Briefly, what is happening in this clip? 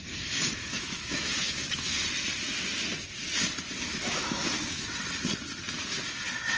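Nylon shell of a Marmot CWM down sleeping bag rustling continuously as it is stuffed by hand into its stuff sack, with frequent sharper crinkles.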